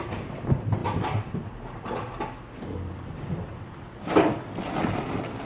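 Hands rummaging through a cardboard box: rustling of crumpled packing paper and scraping against the cardboard, with a few light knocks and one louder rustle about four and a half seconds in.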